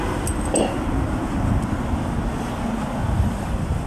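Steady low outdoor city background rumble from a street at night, with one sharp click a little under a second in.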